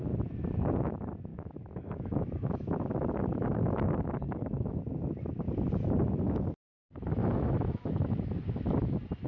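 Wind buffeting the camera microphone, a loud, rough rumble that flutters unevenly. It cuts out suddenly for a moment about six and a half seconds in.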